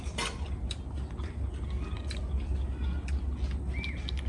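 Small sticky clicks and soft tearing as ripe J33 jackfruit flesh is pulled by hand from its fibres, over a steady low hum. A short high squeak comes about four seconds in.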